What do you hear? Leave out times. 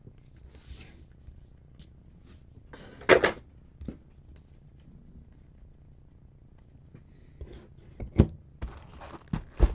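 Baseball cards and foil packs handled on a tabletop.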